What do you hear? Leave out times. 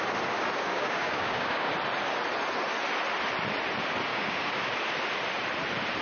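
Sea surf washing up the beach, a steady rush of breaking waves, with wind buffeting the phone's microphone.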